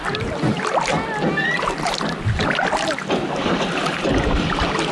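Distant voices and calls of people on paddle boats carrying across open water, over small splashes and knocks from kayak paddling.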